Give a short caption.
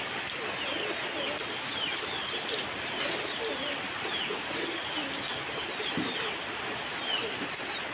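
Steady rain falling on muddy ground and shallow puddles, with many sharp drop splashes scattered through the hiss.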